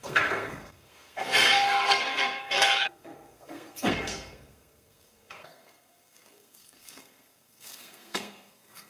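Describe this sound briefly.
Knocks and clatter of handled tools and parts.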